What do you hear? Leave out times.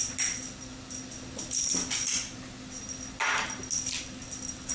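Kittens playing with a wand toy: scattered light thumps, scuffles and toy rattles.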